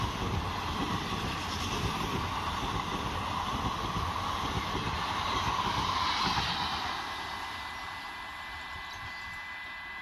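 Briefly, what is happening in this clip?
Express train passing at speed behind a diesel locomotive.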